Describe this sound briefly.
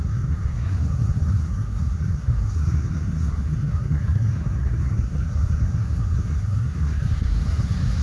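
Outdoor ambience: a steady low rumble.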